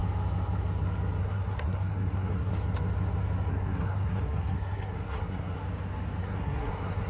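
Ram 1500 pickup's engine idling with a steady low rumble, with a few light clicks from the trailer wiring socket's plastic cover being handled.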